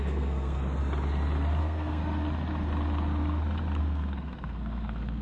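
Compact track loader's diesel engine running steadily with a deep low rumble, which eases slightly about four and a half seconds in.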